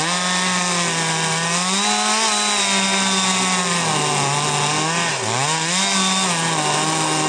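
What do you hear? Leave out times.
A few light knocks.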